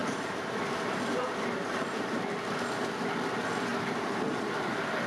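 SY-HD38 automatic square-bottom paper bag making machine running continuously, with a steady, dense mechanical running noise.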